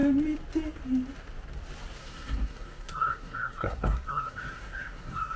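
A man humming a few low notes, then whistling a short tune of stepped notes. There is a knock with a low thud about three and a half seconds in.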